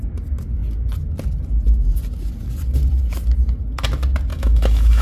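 Paper trading-card booster pack wrapper being handled, with irregular crinkling and crackling and a denser burst of crackles about four seconds in.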